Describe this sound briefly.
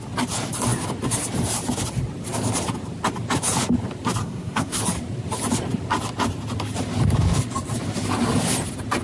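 Micron 01 fineliner pen scratching on paper in many short, quick strokes while hatching lines.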